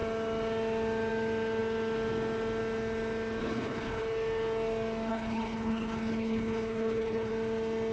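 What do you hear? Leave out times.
Hydraulic carton baler's power unit running: the electric motor and hydraulic pump give a steady, pitched hum with a whine in the overtones.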